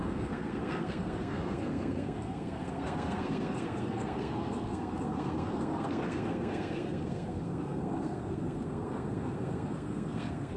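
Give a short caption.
Boeing 737-300's CFM56-3 jet engines on final approach.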